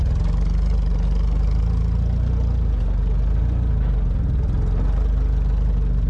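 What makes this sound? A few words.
car engine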